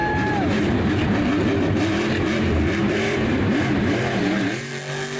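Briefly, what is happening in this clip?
Grave Digger monster truck's supercharged V8 engine revving hard as the truck drives and turns in the dirt, the pitch climbing and falling again and again.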